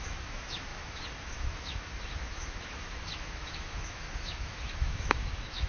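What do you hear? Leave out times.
Wind buffeting the microphone as an uneven low rumble.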